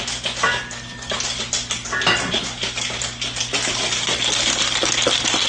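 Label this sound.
cocktail shaker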